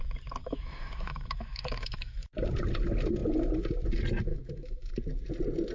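Water sloshing and gurgling close to the microphone, with a low rumble and scattered small clicks. The sound breaks off abruptly about two seconds in and comes back fuller and more churning.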